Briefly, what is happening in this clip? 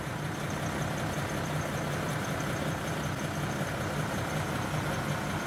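Heavy truck diesel engine idling steadily.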